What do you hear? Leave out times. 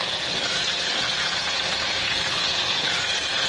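Chicken liver frying in hot oil: a steady sizzle of bubbling oil, with a spatula moving through the pieces now and then.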